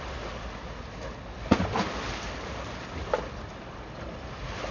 Thames waves on steps to the beach as the tide rises, Hopton St, London, UK - Thames waves on the steps to the beach as the tide rises
Greater London, England, United Kingdom, 16 May 2022